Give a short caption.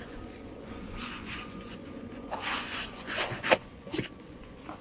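Irregular rustling, crunching and small knocks, as of things being handled close by.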